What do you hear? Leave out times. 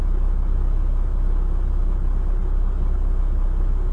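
Steady low rumble of a stopped vehicle's engine idling, heard from inside the cab.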